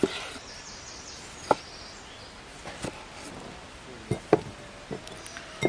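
Kitchen knife slicing through tomatoes and knocking on a wooden log cutting board: about seven sharp, irregular knocks roughly a second apart, two of them close together a little before the end.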